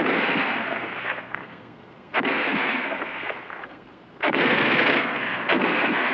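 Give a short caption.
Machine-gun fire in several long bursts with short pauses between them, as in a war-film battle soundtrack.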